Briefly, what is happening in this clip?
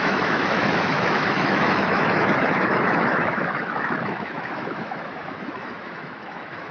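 Rushing airflow and propeller noise from a camera mounted on an E-flite Carbon-Z Cessna 150 RC model in flight.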